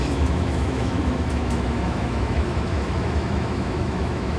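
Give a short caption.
Inside an MTR M-Train electric multiple unit slowing into a station: a steady low rumble of the car on the track, with the traction motors' whine falling in pitch as the train brakes.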